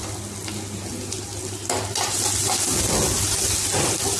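Chopped onions and ginger-garlic paste sizzling in hot oil in a non-stick kadai, stirred with a steel spatula that scrapes and taps the pan a few times. The sizzle grows louder about two seconds in.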